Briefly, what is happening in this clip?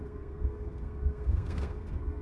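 Inside the cabin of a taxiing Boeing 737 MAX 8: a steady low rumble from the wheels and its CFM LEAP-1B engines at taxi power.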